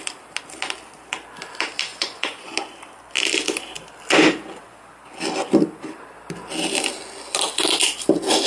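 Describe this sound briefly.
A small knife cutting a peeled raw potato on a plastic cutting board: cuts through the potato and taps on the board come in short irregular bursts, with pauses between them.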